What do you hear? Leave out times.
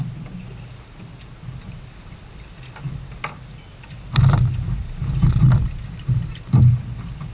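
Water slapping and splashing against the hull of a Nelo racing kayak under way, heard from its bow deck, with irregular surges and sharp knocks over a constant low rumble.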